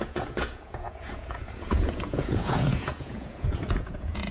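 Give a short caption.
Plastic parts of a toy Dyson vacuum cleaner being handled and fitted together: a run of irregular clicks, rattles and knocks.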